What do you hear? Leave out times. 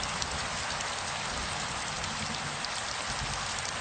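Steady rain falling on wet ground, an even hiss of many drops.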